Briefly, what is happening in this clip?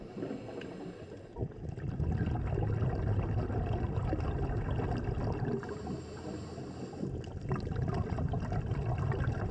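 Scuba regulator breathing heard underwater.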